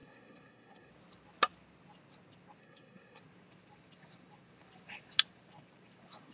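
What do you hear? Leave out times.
An 18k gold key-wound fusee pocket watch with a pivoted-detent chronometer escapement running.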